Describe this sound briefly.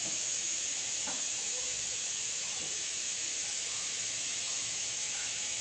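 Steady, loud hiss of compressed air escaping from the train's air-brake pipework, with a couple of faint metallic knocks as the coupling gear is handled.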